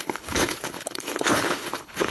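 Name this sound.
footsteps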